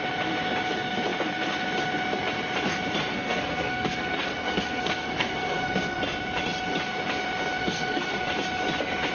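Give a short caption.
Cement tank wagons of a freight train rolling past, wheels clacking over the rail joints. A steady high ringing tone sounds over it.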